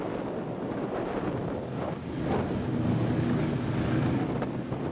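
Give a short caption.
Raider 26 powerboat with a 460 cubic inch Ford big-block V8 and Volvo Penta DPX sterndrive, running at speed through chop, with heavy wind buffeting the microphone and water rushing and spraying past the hull.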